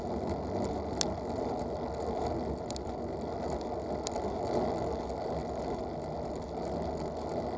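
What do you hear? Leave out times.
Road bike rolling, heard from a camera mounted on the bike.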